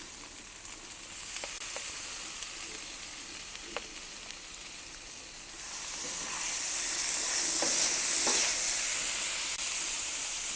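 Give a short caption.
Fat and onions sizzling steadily on a hot ceramic-coated gas griddle plate, with a few light spatula scrapes and taps.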